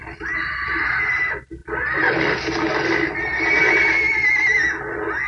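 Horses neighing and squealing while fighting, a run of about four long, high, wavering calls one after another, from a film soundtrack heard through a television speaker.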